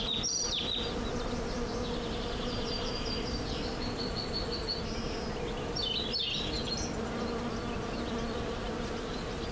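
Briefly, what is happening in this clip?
Hundreds of honey bees foraging at cherry blossom, a steady low hum throughout. Songbirds sing over it in five short bursts of quick falling notes, louder than the hum, with brief high trills between them.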